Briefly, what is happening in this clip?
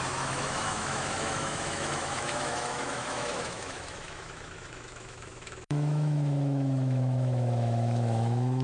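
An off-road 4x4's engine labouring through deep mud, its pitch rising and falling slowly as the throttle is worked.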